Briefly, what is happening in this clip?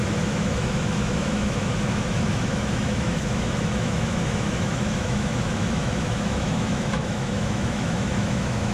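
Coleman manufactured-home gas furnace's blower, driven by a constant-torque ECM motor, running steadily.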